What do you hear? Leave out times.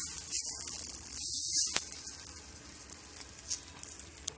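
Red lentil chilla batter sizzling on a hot tawa as it is spread with a ladle.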